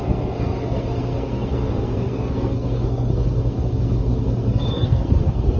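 Dometic Duo-Therm Penguin rooftop air conditioner running and cooling: a steady low hum under the rush of its blower.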